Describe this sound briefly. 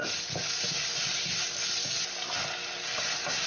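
Food sizzling in a pot while a wooden spatula stirs and scrapes it, with scattered sharp knocks of the spatula against the pot.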